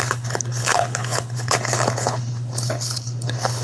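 Paper sleeve around a tablet being unsealed at its taped flap and pulled open: irregular crackling and crinkling of paper with a few sharp snaps, over a steady low hum.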